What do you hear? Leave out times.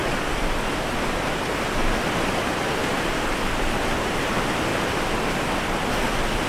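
Loud, steady rushing of a fast, muddy river flowing under a footbridge.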